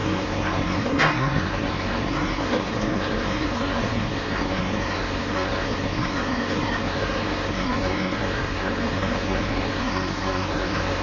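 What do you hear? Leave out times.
CNC milling machine running with a steady mechanical whine and hum.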